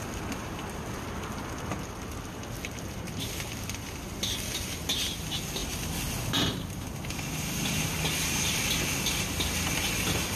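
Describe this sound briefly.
Stir-frying in a large iron wok over a gas burner: steady burner noise and sizzling food.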